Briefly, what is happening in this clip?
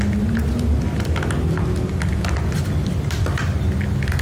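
A silicone sleeve being stretched and worked onto a plastic remote control: irregular small clicks, taps and rubbing from the handling, over a steady low hum.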